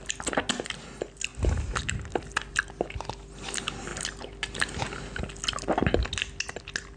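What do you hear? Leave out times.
Close-miked mouth sounds of licking thick coconut yogurt off a finger: a dense, irregular stream of wet smacks, sucks and lip clicks.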